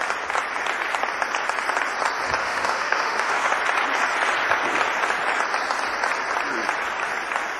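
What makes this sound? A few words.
applause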